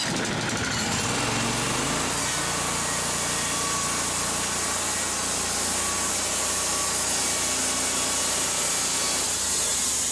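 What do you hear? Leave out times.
Linn Lumber Model 190-A gas-engine bandsaw mill running steadily as its blade saws through a log.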